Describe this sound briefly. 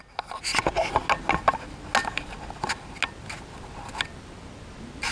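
Handling noise from a hand gripping and shifting the camera.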